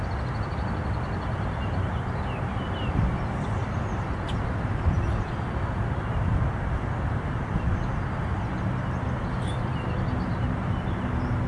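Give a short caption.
Steady low outdoor rumble and hiss, with small birds chirping briefly several times.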